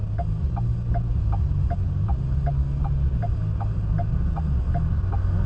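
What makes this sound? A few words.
turn signal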